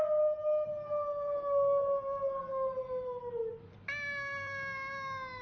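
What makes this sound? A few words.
cat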